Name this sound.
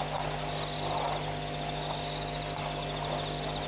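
animal call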